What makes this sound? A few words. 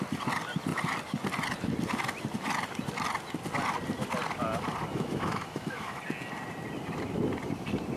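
horse hooves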